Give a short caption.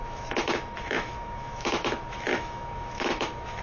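Forefeet tapping down on a hardwood floor during wall tibialis raises (shin ups).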